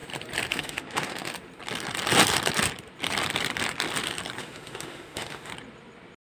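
Clear plastic wrapping crinkling and rustling as hands pull it open and off a figure's pieces. The crinkling is loudest about two seconds in and cuts off suddenly near the end.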